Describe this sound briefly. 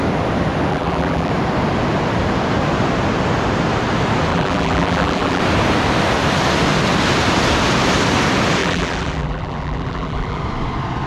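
Steady rushing of a mountain stream, an even roar of water with no other sounds in it.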